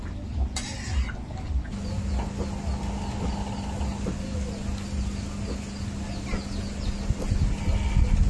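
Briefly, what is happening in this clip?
A utensil clinking and scraping in a kadai as fried fish is stirred into a vegetable curry, in scattered knocks, with chickens clucking in the background.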